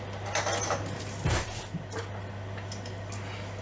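Kitchen utensils and containers being handled on a countertop: a short rustle, then a sharp knock about one and a half seconds in and a lighter tap soon after, over a steady low hum.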